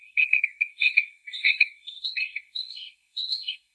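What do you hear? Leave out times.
Female common quail calling: a rapid string of short, clipped notes that steps up to higher-pitched notes.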